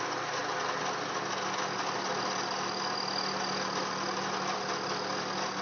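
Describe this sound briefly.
Vertical milling machine spindle turning a 3/8-inch ball end mill at about 600 RPM, cutting a cove along the edge of a metal base on a conventional-milling pass.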